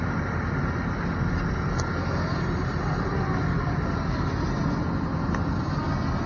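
Farm tractor engine running, a steady low rumble.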